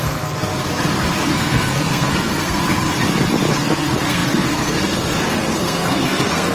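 Water running from a bathtub faucet into a filling tub: a steady rushing pour.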